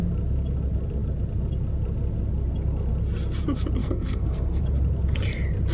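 Steady low rumble of a car heard inside its cabin, with a few short clicks and rustles about three and a half and about five and a half seconds in.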